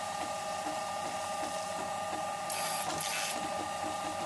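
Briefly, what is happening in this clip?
Pellet-extruder 3D printer built on modified Prusa MK4 mechanics printing the first layer, its stepper motors whining steadily with several brief louder rasps as the head moves.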